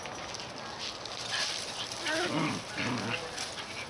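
A large dog and two puppies play-fighting, with two short bursts of dog vocalizing in the second half.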